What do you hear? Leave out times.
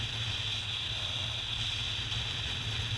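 Motorcycle engine running steadily at cruising speed, with wind and road noise on the onboard camera's microphone.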